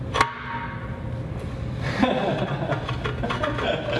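A single sharp metallic clink with a brief ring about half a second in, from the inspection-door latch bar and bolt being fitted against the steel pot of a Clemco 1042 blast machine. Laughter follows from about two seconds in.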